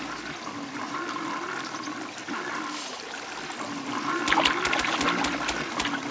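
Steady rushing water, like a waterfall or fast river, with a faint wavering tone running underneath and a few short clicks or splashes about two thirds of the way through.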